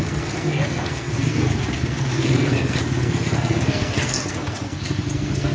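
A motorcycle engine idling steadily with a low, rapidly pulsing hum, with voices of people around it.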